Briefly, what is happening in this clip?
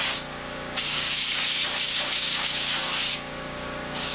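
Compressed air hissing from an air compressor blow gun, blowing debris out from between a radiator and transmission cooler. It comes in long blasts broken by several short pauses, over a steady low hum.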